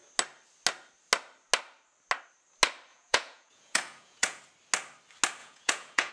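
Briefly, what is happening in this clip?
Corded electric drill boring into a wooden frame.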